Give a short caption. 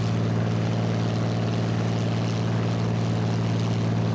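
Rolls-Royce Merlin V12 aero engine running on a display stand, a loud, steady multi-toned note.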